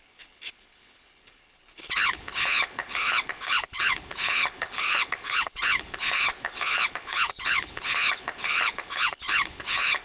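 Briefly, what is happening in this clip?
Recorded animal calls.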